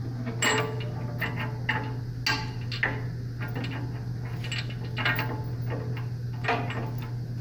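Scattered sharp metal clicks and taps, about six in all, as a steel pulley is fitted onto a shoulder bolt by hand, over a steady low hum.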